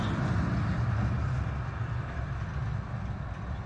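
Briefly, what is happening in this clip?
A tram passing on its rails.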